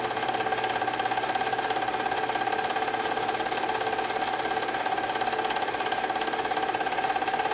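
Home-movie film projector running: a steady mechanical whir with a fast, even clatter from the film transport.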